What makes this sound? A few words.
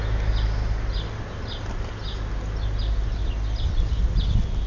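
nestling birds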